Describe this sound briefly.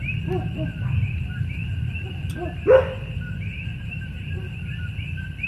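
Dogs barking in the distance.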